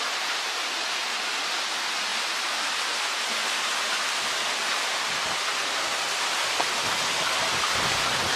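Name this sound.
stream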